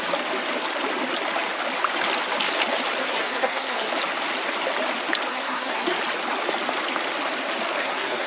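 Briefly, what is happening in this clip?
Shallow, rocky river running steadily, a continuous rush of water over stones, with small clicks and splashes now and then from a gold pan being swirled in the current.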